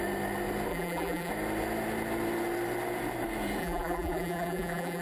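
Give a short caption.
Locost Lotus Seven-replica race car's engine at racing revs, heard from the open cockpit: the note climbs under throttle and falls off.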